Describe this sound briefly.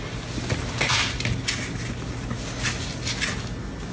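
A small dog scuffling on a cardboard floor as it grabs and tugs at a plush toy.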